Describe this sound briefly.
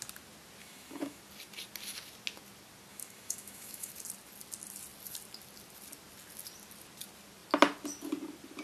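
Scattered clinks, knocks and short clatters of food and a utensil against a stainless steel pot as fish pieces, sliced onion and green onion are layered in, with quiet gaps between them.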